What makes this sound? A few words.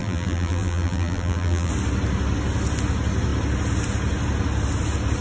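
background hum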